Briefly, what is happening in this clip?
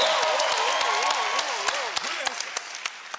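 Studio audience applauding, with cheering voices held over the clapping.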